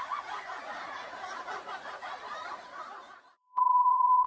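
People laughing and chuckling for about three and a half seconds, then a loud, steady beep tone lasting about two-thirds of a second.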